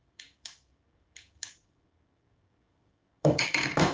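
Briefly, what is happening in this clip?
A hand tool working a new leather pool-cue tip in six short, light scraping strokes, paired two by two.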